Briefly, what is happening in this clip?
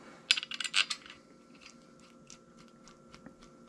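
Steel cam bolts clinking and ticking as they are handled and threaded by hand into a camshaft timing gear.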